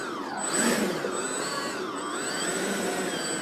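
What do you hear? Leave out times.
Twin 80 mm electric ducted fans of a Freewing F-14 model jet whining as the throttle is worked during a taxi test.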